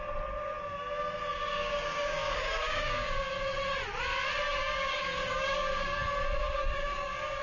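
DJI FPV drone's motors and propellers whining steadily as it flies low, its pitch dipping sharply and recovering about three and a half seconds in as the throttle changes.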